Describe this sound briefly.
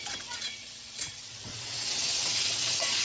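Chicken pieces sizzling as they fry in a steel wok, stirred with a metal spoon that clinks and scrapes against the pan.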